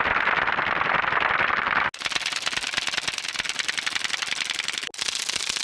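Handheld plastic toy fan running: a fast, buzzy rattle of clicking blades, heard in edited versions that switch abruptly about two seconds in and again about five seconds in.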